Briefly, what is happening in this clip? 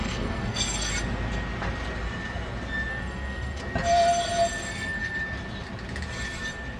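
Tram wheels squealing on curved track as a Ganz articulated tram slowly hauls a new Siemens Combino NF12B tram, over a steady rolling rumble.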